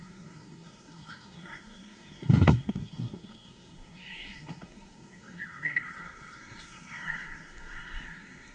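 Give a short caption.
A songbird singing a short chirping phrase several times.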